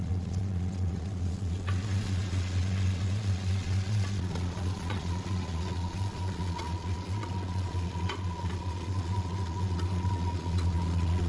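Seafood omelettes sizzling steadily in oil on a large round pan, over a steady low hum. Metal spatulas click and scrape against the pan every second or two.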